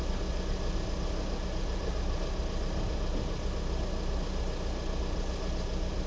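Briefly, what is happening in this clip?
Heavy engine idling steadily with an even low hum.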